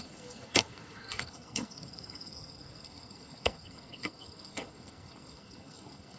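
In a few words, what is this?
hoe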